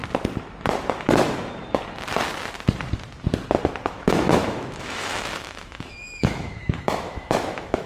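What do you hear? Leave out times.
Aerial fireworks shells bursting in quick succession.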